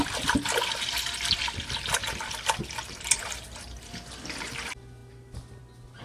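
Whole milk pouring in a thick stream from a gallon jug into a metal pot; the pour stops suddenly about four and a half seconds in, leaving a faint steady low hum.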